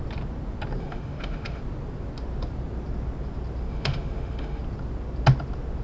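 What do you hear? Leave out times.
Typing on a computer keyboard: a run of quick, light keystrokes.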